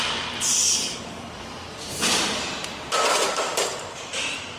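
Hard breaths from a man pressing a loaded barbell overhead, then metallic clanks about three seconds in as the bar goes back into the rack's hooks.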